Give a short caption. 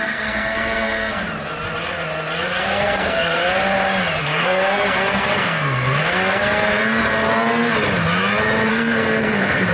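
Small snowmobile ridden hard through the trees, its engine revving up and down over and over.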